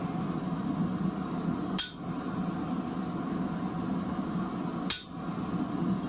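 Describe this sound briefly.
Hammer striking a hand-held chisel on a red-hot square steel bar on an anvil.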